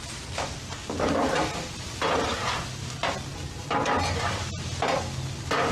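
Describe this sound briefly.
Two metal spatulas clacking and scraping on a flat-top griddle as rice is chopped and tossed, in sharp irregular strikes about a dozen times, while the rice sizzles in oil on the hot steel.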